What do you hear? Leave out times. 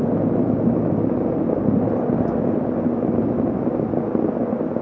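Heavy rain falling steadily, a dull, even rush. A few sharp taps cut through it.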